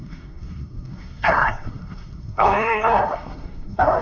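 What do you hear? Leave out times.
Beagles baying in short clusters of calls with pauses between, as the hounds run the trail of the shot rabbit.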